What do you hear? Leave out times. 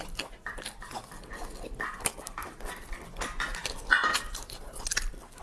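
Close-miked crunching and chewing of a crispy deep-fried cake: irregular crackling bites and mouth sounds throughout.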